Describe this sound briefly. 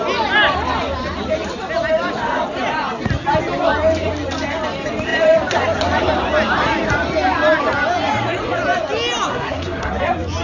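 Many voices of players and onlookers calling out over one another on a football pitch, with a few short knocks mixed in.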